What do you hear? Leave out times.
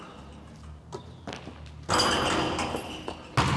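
Wall-mounted basketball backboard and rim being hit on repeated jumps.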